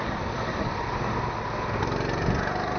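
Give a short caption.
Go-kart engine running under load, its pitch rising and falling over and over as it speeds up and slows.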